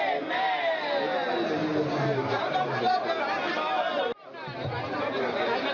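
A woman talking into a microphone over a crowd's chatter. The sound drops out briefly about four seconds in.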